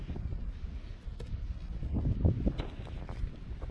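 Wind buffeting the microphone: a loud, gusty low rumble that swells and fades, with a few faint clicks.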